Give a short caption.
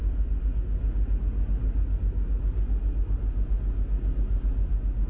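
Steady low rumble of the ferry Tachibana-maru's engines and propulsion, heard from the open mooring deck as the ship gets under way.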